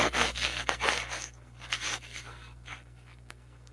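A few faint scratchy, rustling noises picked up by a call microphone, bunched in the first second and a half with a few scattered ones after, over a steady low hum.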